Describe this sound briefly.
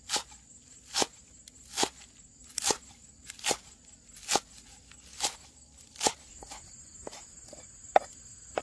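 Insects trilling steadily in a high pitch.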